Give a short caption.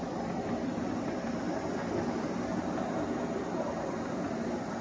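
10.25-inch gauge miniature electric locomotive, driven by two 10 kW electric motors, running steadily along the track: a continuous rumble of its wheels on the rails.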